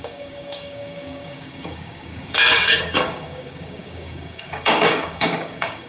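Steel kitchen utensils clattering: a sharp metallic clank with a short ring about two seconds in, two lighter knocks just after it, then a steel spoon knocking against the frying pan a few times as a yogurt and potato curry is stirred.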